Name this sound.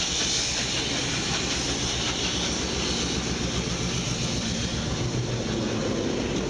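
steam train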